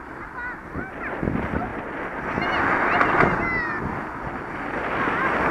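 Wind noise on a riding bicycle's camera microphone, with motor traffic overtaking close by, loudest about two and a half seconds in. Short high chirps and squeaks come and go over it.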